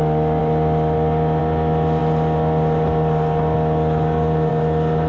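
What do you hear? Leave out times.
Hangkai 15 hp outboard motor running steadily, pushing an inflatable boat along at speed. Its note holds one pitch throughout.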